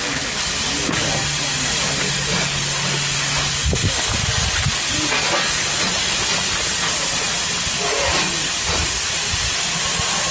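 Steady hiss of steam from a standing Ivatt Class 2MT 2-6-0 steam locomotive, with a sharp click about half a second in and a short run of knocks around three and a half to four and a half seconds in.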